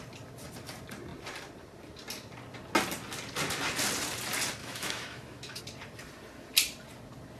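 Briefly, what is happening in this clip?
Clear plastic wrap crinkling and rustling in uneven stretches as it is pulled and bunched off a mattress, with a few sharp crackles.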